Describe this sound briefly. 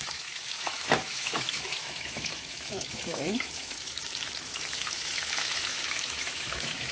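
Hot oil frying in a deep pot, a steady dense crackling sizzle.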